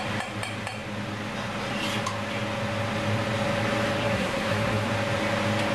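Steady drone of a restaurant gas wok range and kitchen fan, with a metal ladle scraping and clinking against the wok and a metal bowl a few times as fried rice is scooped out, most busily near the end.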